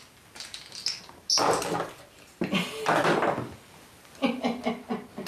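Plastic toys knocking and clattering in a wooden drawer as an African grey parrot rummages through them with his beak: a sharp knock about one and a half seconds in, a longer rattle around three seconds, and a cluster of short knocks near the end.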